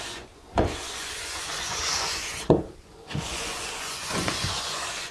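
Hand float scraping over damp sand-mix (deck mud) mortar in about three long smoothing strokes, with a short knock as the float meets the mortar at the start of each stroke. This is the smoothing of a mortar-bed shower pan.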